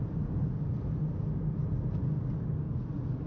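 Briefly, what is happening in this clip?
Steady road and engine noise of a Mazda driving at speed, heard inside the car's cabin.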